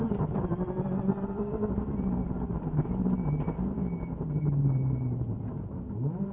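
Ford Fiesta R5 rally car's turbocharged four-cylinder engine, heard from inside the cabin while driven hard on a stage. Its pitch sinks as the car slows about three and a half to five and a half seconds in, then swings quickly up and down before climbing again.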